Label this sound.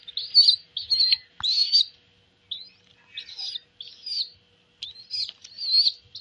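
baby pigeon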